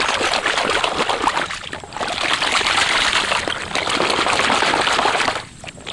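Muddy water splashing and sloshing as a hand scrubs a toy cement mixer truck under the surface, easing off briefly twice.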